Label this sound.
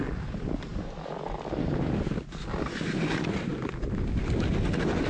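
wind noise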